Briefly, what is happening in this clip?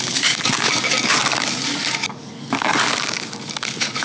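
Dry sand-cement bars crumbled by hand, gritty pieces and grains crackling and pouring into a clay pot, with two brief pauses.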